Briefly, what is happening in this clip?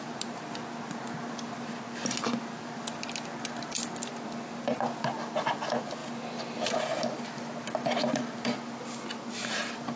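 Small plastic LEGO Batmobile model handled and moved on a wooden tabletop: irregular scratching and light clicks of plastic pieces against the wood and fingers, in scattered bursts.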